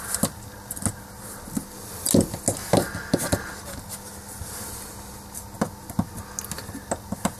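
Scattered small clicks and taps of pliers and LED lamp parts being handled on a work mat, with one louder knock about two seconds in.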